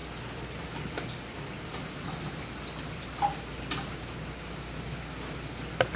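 A few faint clicks and taps of small metal parts being handled, a coil spring and the aluminium body of a brake proportioning valve, over a steady background hiss; the sharpest click comes about five and a half seconds in.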